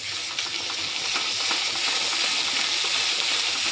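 Masala spice paste and browned onions sizzling loudly in hot mustard oil, stirred with a metal spatula that scrapes lightly against the pan. The sizzle jumps up right at the start as the masalas go into the oil, then holds steady.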